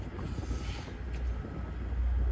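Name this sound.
reversing alarm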